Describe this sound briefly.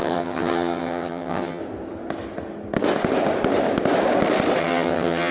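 Fireworks display.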